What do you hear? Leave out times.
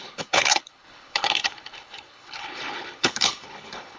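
Fingerboard (miniature skateboard) rolling and clacking on a hard table and a small ramp: the wheels roll with a soft rumble, broken by sharp pops and landings.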